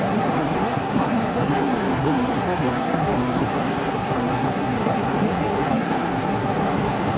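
Steady hiss with a low, even hum: room noise like a running fan, unchanging throughout.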